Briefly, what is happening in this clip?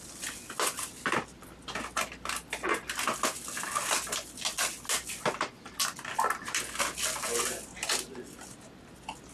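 Shrink-wrapped trading-card boxes being handled: plastic wrap crinkling, cardboard rubbing, and many short knocks and clicks as boxes are moved and set down.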